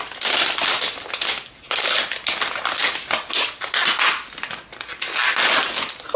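Plastic blind-bag packaging crinkling and rustling in irregular crackles as the printed outer wrapper and the small clear inner bag are handled and opened.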